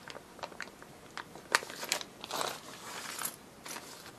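Small carbide end mills faintly clicking together as they are slid into a zip-lock plastic bag, with light crinkling of the bag as it is folded.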